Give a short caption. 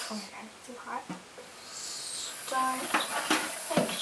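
Water running from a kitchen faucet into a plastic cup held under the stream to rinse it.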